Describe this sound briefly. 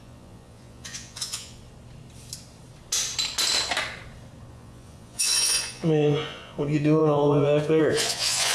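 Metal hand tools clinking and tapping together: a socket, extension and wrench being sorted out and handled.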